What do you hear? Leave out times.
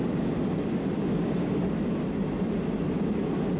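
Moscow metro train running at steady speed between stations, heard from inside the car: an even rumble of wheels and running gear that does not change.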